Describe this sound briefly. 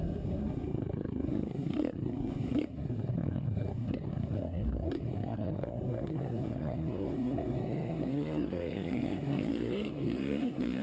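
Honda 450 sport quad's single-cylinder engine being ridden hard over sand, revving up in pitch again and again and dropping back as it shifts or lets off, with rumbling wind on the helmet-mounted microphone.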